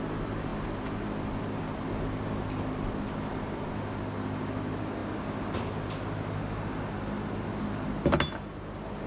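Tractor engine idling steadily, with a single sharp metallic clink about eight seconds in.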